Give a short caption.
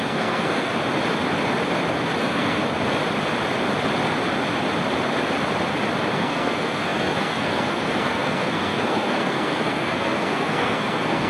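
Whitewater rapid rushing loudly and steadily as it churns over boulders, heard from right at the water's edge.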